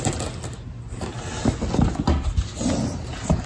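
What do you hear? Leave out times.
Handling noise from a tote bag and the zip pouch inside it being touched and shifted.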